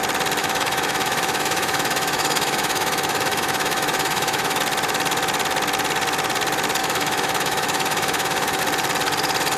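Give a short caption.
Steady mechanical whirring of an old film projector, an even running hum with a constant tone that does not change.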